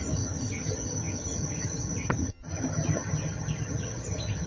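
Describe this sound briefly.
Countryside morning ambience.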